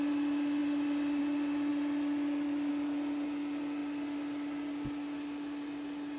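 Creality CR-10 S5 FDM 3D printer running with a steady one-pitch hum as it lays down the last layers of a very long print, easing off slightly near the end. A faint click about four and a half seconds in.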